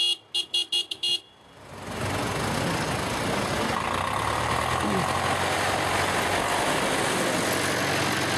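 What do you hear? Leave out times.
Vintage tractor engines running steadily as a convoy drives along a road.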